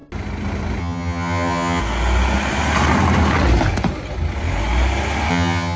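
An SUV being driven slowly past at close range: engine rumble and tyre noise on asphalt, growing loudest about two and a half to three and a half seconds in as it passes, with a couple of sharp clicks near the loudest point.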